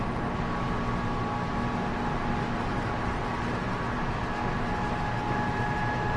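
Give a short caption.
JR 719 series electric multiple unit running along the line: a steady rumble of wheels and track, with thin whines from the motors and gears that fade in and out.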